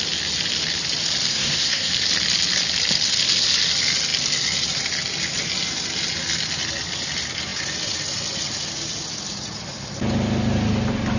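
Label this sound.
car engine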